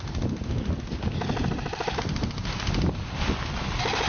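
Airsoft rifles firing short bursts of automatic fire, each a rapid rattle of evenly spaced shots; there are several bursts, one about one and a half seconds in and more near the end.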